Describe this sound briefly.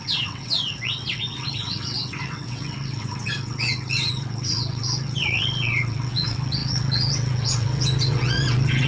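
Caged oriental magpie-robin singing actively: a fast, varied string of short whistles and chirps.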